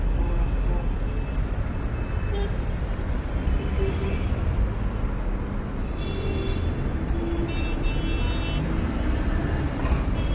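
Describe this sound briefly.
Dense city traffic heard from a taxi window: a steady rumble of engines.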